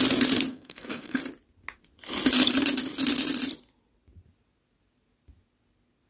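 Small plastic Lego pieces poured from a plastic bag, clattering onto a pile in two bursts about a second and a half long each.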